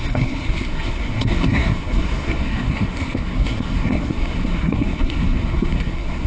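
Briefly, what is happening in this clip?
Mountain bike riding fast down a dirt forest trail.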